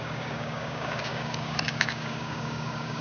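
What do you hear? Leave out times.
Jeep Grand Cherokee engine running at a low, steady idle as it crawls down a rocky ledge.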